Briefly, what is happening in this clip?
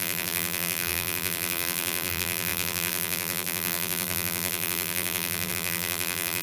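Industrial high-speed sewing machine with a buttonhole attachment stitching a buttonhole.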